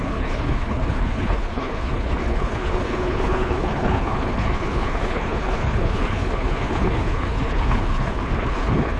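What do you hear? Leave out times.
Steady riding noise of a bicycle on an asphalt bike lane: wind rushing over the camera microphone and tyres rolling, with a faint steady hum.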